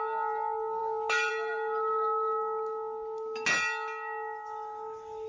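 Large hanging temple bell struck by its clapper three times: at the start, about a second in, and nearly four seconds in. Each strike rings on in a long, slowly fading hum that overlaps the next.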